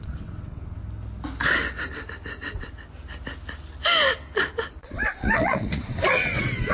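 A dog vocalizing in a few loud short bursts, the later calls wavering up and down in pitch.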